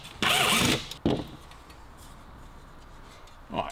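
Cordless drill-driver running in a short burst, driving a screw through a thin aluminium panel into a wooden board, with a shorter second burst just after.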